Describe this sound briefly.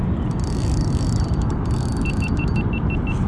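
Wind rumbling on the microphone while a spinning reel is cranked to bring in a hooked fish, with scattered light clicks.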